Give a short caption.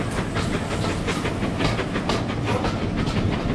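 Passenger coaches of a steam-hauled train rolling along the track: a steady rumble with a fast clatter of wheels over the rails, heard from an open carriage window.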